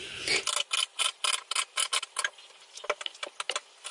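Scissors cutting through cloth: a faint run of short snipping clicks, about four or five a second, with a brief pause a little past halfway before the snips resume.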